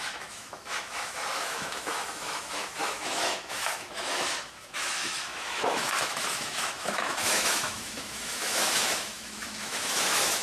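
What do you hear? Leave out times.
Handling noises while fitting a curved wooden skirting board: irregular rustling, rubbing and scraping, including plastic wrap crinkling as it is pulled off the board.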